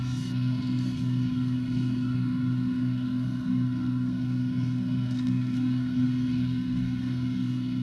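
Claas Dominator combine harvester, converted for threshing pumpkins, running steadily under load: a constant, even drone with a steady hum.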